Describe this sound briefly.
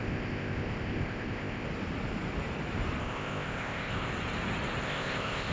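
Fast-flowing stream churning white over rocks.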